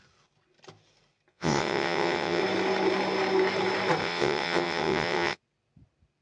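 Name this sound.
blender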